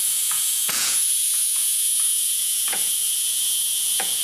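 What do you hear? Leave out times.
High-pressure air hissing steadily through the air-jack valve and lines of a BMW M4 GT3 race-car air-jack system, with a few sharp clicks.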